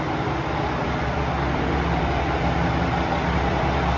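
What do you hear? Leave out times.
JR KiHa 120 diesel railcar beside the platform, its diesel engine running with a steady drone.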